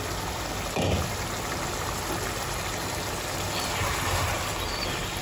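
Bottle gourd curry simmering in a pot, a steady bubbling hiss of liquid. About half a second in, a single sharp clank as the pot's glass lid is set down, then a wooden spoon stirring through the gourd pieces.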